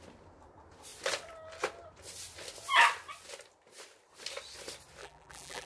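Bristle broom sweeping chicken-run litter into a plastic dustpan, a run of short scratchy strokes, with hens clucking and one loud animal call about two and a half seconds in.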